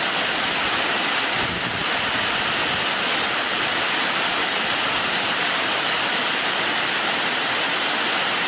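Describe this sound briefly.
Steady, even rush of flowing water from a rocky stream and small waterfall.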